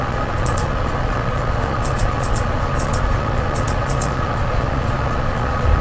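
Scattered faint computer mouse clicks over a steady low electrical hum.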